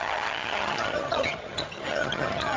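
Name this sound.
basketball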